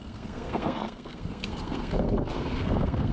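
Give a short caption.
Mountain bike riding down a dirt trail: knobby tyres rolling over dirt and dry leaves, with the bike knocking and rattling over bumps and wind rumbling on the camera microphone.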